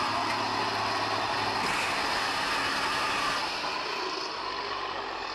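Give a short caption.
Diesel engine of an MAN off-road trial truck revving hard under load as the truck climbs out of a deep hole.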